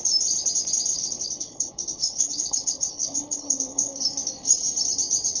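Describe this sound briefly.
Insects trilling in the forest: a dense, fast-pulsing, high-pitched chorus with a couple of brief breaks.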